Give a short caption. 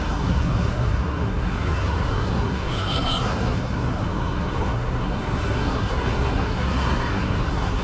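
Steady road traffic noise of a busy city street.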